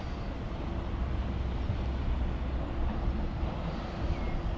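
Engine of a passing motor vessel: a low, steady drone with a faint steady hum above it.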